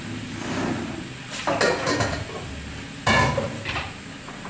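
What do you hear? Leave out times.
Metal kitchenware clattering: a few separate clinks and knocks of pots and utensils being handled on the counter.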